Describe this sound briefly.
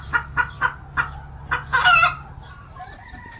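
Chickens calling.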